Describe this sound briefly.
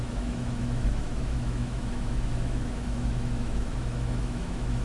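Steady low electrical-sounding hum with hiss over it, its tones wavering slightly in strength; no typing clicks stand out.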